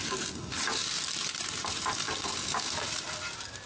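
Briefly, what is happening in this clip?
An egg frying in hot oil in a frying pan.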